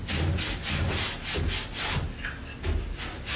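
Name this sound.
paintbrush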